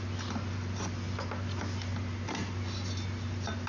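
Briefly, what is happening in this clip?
Light metal clinks and taps as a rusty steel bracket bar is handled and fitted under a generator's plastic base.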